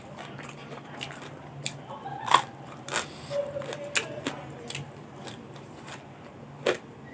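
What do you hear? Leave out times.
Close-miked crunching and chewing of raw long beans and other raw vegetables: sharp, crisp bites at irregular intervals, with wetter chewing between them.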